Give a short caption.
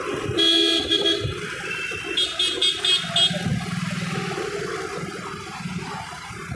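Vehicle horns honking in dense city traffic.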